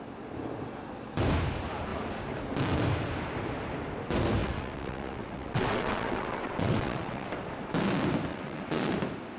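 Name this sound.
fireworks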